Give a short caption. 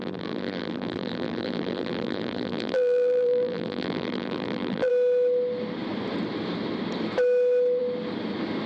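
Steady jet engine and airframe noise inside a Boeing 767-300's cabin as it taxis.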